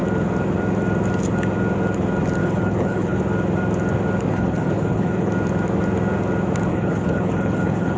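Steady low engine drone with a faint high-pitched tone held above it.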